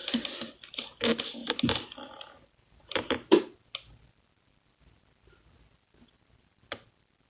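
Mostly near silence, with faint rustling and a few small clicks from fingers working thread through a sewing machine's needle; the machine itself is not running.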